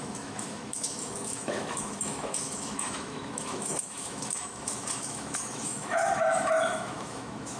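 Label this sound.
dog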